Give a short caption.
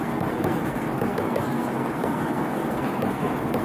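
Pen stylus tapping and scratching on a tablet screen during handwriting: light, uneven ticks over a faint steady hiss.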